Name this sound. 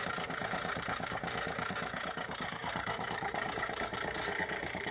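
air compressor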